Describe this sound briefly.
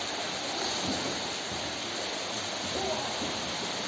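Steady splashing of several swimmers doing front crawl in a pool, an even wash of water noise, with faint voices in the background.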